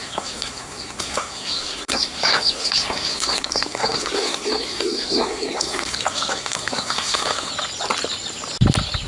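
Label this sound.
rooster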